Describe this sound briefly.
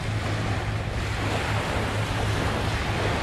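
Ocean waves washing onto the beach, the surf swelling a couple of times, over a steady low hum.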